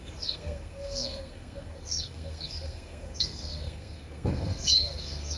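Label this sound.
bird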